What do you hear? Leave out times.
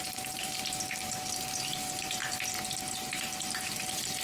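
Breaded pork cutlets deep-frying in a pot of oil.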